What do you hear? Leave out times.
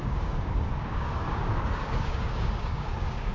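Wind rumbling on the microphone of a bicycle's handlebar camera while riding along a wet road, over a steady hiss of road and traffic noise.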